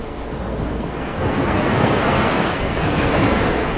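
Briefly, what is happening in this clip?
Ocean surf washing in: a steady rush of noise that swells and eases in slow surges.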